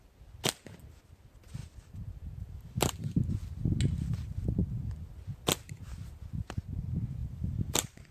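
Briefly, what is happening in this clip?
A slingshot with rubber tubing shot in quick succession.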